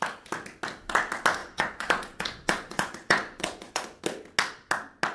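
Audience hand clapping, starting suddenly and running on in a steady rhythm of about three claps a second.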